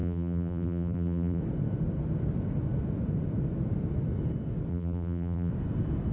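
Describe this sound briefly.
Steady in-flight cabin noise of a Boeing 737-800, heard from inside the cabin: the drone of its CFM56 engines mixed with airflow over the fuselage.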